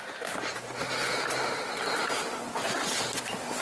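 Plastic door sill trim panel of a Toyota Tacoma being pulled off by hand, its retaining clips letting go. There is rubbing and light rattling of plastic against carpet and the door frame, with a few small clicks and no single loud pop.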